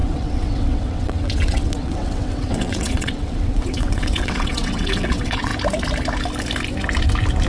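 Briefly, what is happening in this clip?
Rainwater dripping and splashing in irregular drops, thinning out now and then.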